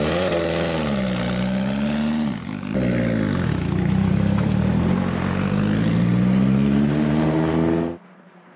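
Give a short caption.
Engine of the HKS Toyota 86 time-attack car, an FA20 flat-four enlarged to 2.5 litres and turbocharged to about 800 hp, running loud with its pitch wavering and dipping as it moves off the pit lane.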